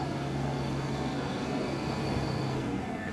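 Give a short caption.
Diesel engine of a Mitsubishi Fuso Fighter truck running steadily under load as the truck drives through deep muddy water, with its tyres sloshing through the mud.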